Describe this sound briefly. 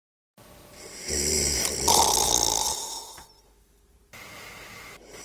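A person snoring.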